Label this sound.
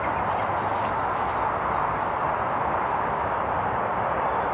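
air rifle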